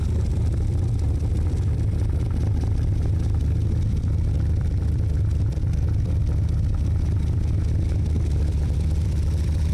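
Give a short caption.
Chevrolet 327 small-block V8 on an engine run stand, running loud and steady at idle.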